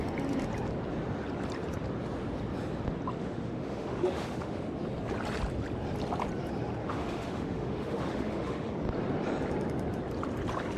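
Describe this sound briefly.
Fast river current rushing past close by, a steady wash with wind on the microphone.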